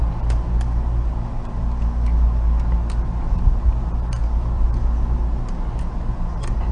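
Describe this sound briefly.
Balisong (butterfly knife) being flipped by hand: its metal handles and blade clack together in quick, irregular clicks, over a steady low rumble.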